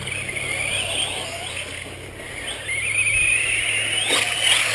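Radio-controlled off-road car heard from its onboard camera: a high motor whine that wavers, then rises in pitch from about three seconds in, over a steady low hum.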